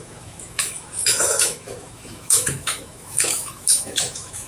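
Spoons clinking against small ceramic soup bowls: a few sharp, irregular clinks a second or so apart, with soft scraping between them.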